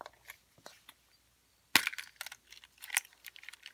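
An Altoids tin's hinged metal lid snaps open with a sharp click about two seconds in. Small clicks and rattles come before and after it as the tin and the kit items packed inside are handled.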